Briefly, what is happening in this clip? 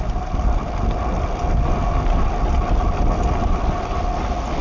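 Fuel-injected 2010 Triumph Bonneville parallel twin being bump-started.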